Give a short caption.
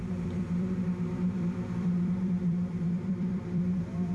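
Heavy diesel construction machinery running steadily at close range: the engines of a slipform concrete paver and a tracked excavator, with a steady low drone.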